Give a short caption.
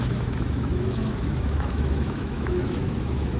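Pigeons pecking at scattered grain: many light, irregular taps over a steady low rumble.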